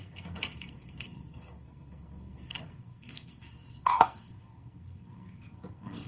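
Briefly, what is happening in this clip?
Screwdriver and metal receptacle parts being handled while a wall outlet is wired and fitted into its metal box: scattered small clicks, taps and scrapes.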